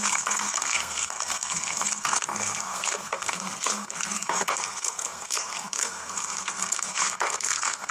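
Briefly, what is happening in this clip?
Hands squishing and pressing fluffy blue slime, giving a dense run of crackles and small pops as trapped air bursts.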